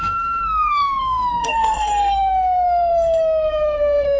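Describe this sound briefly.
Police siren wailing: it climbs quickly, holds.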